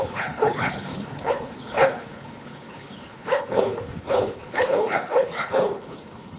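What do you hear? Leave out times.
A dog barking repeatedly.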